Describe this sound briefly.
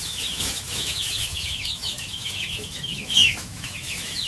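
A brood of two-week-old Marans chicks peeping without pause, many high, thin cheeps overlapping, with a few sharp clicks standing out.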